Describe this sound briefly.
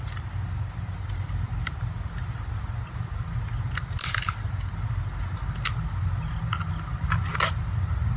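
Handling of a saw and a cedar stick: a few scattered sharp clicks and knocks.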